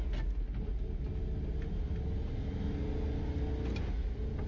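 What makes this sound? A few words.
truck engine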